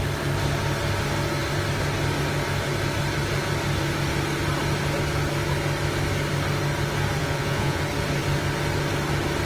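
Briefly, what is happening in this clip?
Motorboat engine running steadily at cruising speed, a low even drone, over the rush of the churning wake and wind.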